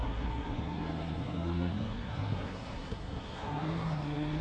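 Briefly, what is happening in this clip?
Large diesel harvest machinery, combine harvester and tractor engines, running under load in a corn field, with a steady rush of machine noise. The engine note shifts up and down several times as speed and load change.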